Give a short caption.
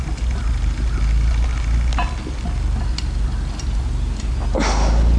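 Massey Ferguson 35 tractor engine running steadily while plowing snow, its pitch rising and falling as the load changes.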